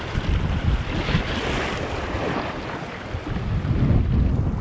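Sea surf washing against a rocky shore, surging a couple of times, with wind rumbling on the microphone.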